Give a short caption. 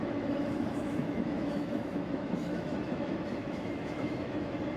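BNSF intermodal freight train's double-stack and container cars passing, their steel wheels rolling on the rails in a steady, unbroken rumble.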